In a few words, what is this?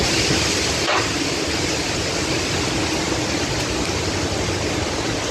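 wind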